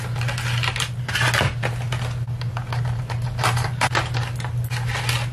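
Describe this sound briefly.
Makeup packaging being opened by hand: rustling and scraping with scattered sharp clicks as the lipstick and lip-gloss tubes are worked out of their box. A steady low hum runs underneath.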